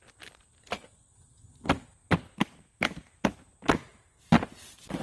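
Hard plastic rifle case being closed: the lid comes down and its latches snap shut, a run of sharp plastic clicks and knocks, about nine in all, the loudest in the second half.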